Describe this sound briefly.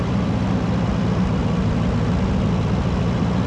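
Case 1835B skid steer's carbureted, points-ignition petrol engine running on its first start after new ignition parts, its speed shifting up and down a couple of times.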